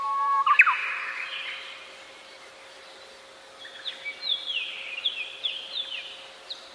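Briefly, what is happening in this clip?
Several small songbirds singing and calling over one another: quick whistled chirps and sweeping notes.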